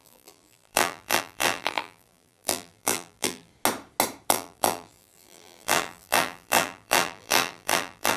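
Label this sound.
blacksmith hammer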